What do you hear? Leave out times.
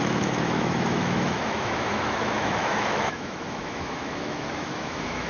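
Street traffic heard from a car at an intersection.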